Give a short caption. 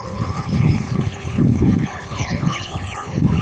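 Many birds chirping and calling together.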